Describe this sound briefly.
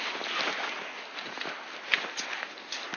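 Footsteps crunching through snow: an irregular series of short crunches from walking on a snowy path.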